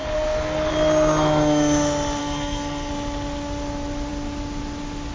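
Brushless electric motor and propeller of a Skywalker Sirius FPV plane running in flight: a steady whine of several tones over a noise bed, swelling louder about one and a half seconds in, then settling back.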